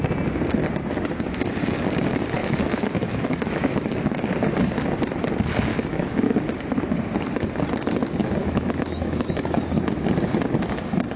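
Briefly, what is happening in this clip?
Many fireworks going off at once: a dense, unbroken crackling and popping of explosions.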